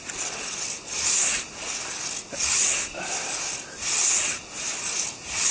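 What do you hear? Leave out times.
Hand saw cutting through a maple log, in a steady rhythm of rasping strokes.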